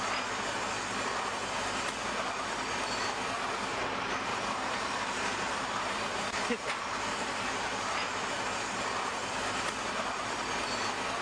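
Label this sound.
paper drilling machine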